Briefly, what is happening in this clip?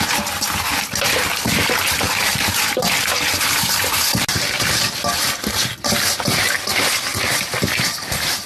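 Hands rubbing small river fish with coarse salt in an aluminium bowl to clean them.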